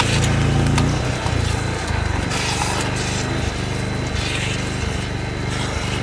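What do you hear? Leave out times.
A small engine running steadily, with now and then the scrape of a metal spoon in a pot.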